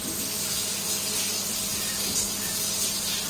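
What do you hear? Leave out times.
Water running steadily into a whirlpool bathtub as it fills, with a steady low hum underneath.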